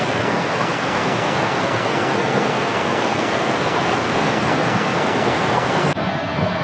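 A fast mountain river rushing steadily over rocks and riffles. About six seconds in, the rushing turns slightly duller at an edit.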